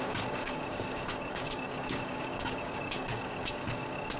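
Crickets chirping steadily in a pulsing pattern, with a string of sharp, irregular footfalls on stone steps as people walk down a stairway.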